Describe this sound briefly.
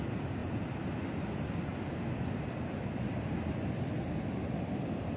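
Heavy surf breaking on a beach, whipped up by an approaching cyclone.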